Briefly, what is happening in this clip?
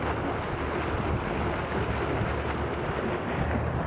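Fountain jet of water splashing steadily down into a tiled basin, a continuous even rush.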